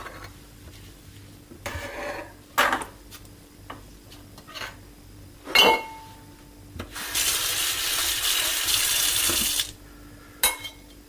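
Kitchen tap running into a sink for about two and a half seconds, amid scattered knocks and clinks of dishes and utensils; one sharp clink that rings briefly comes about five and a half seconds in.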